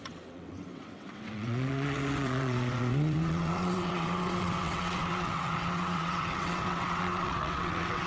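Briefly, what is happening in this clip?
Can-Am Maverick X3 side-by-side's turbocharged three-cylinder engine under hard acceleration.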